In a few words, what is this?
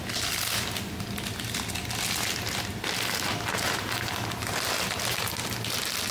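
disposal bag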